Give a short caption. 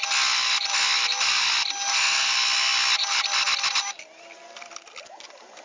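Bench drill press running a large Forstner bit down onto a wooden slab in three bursts.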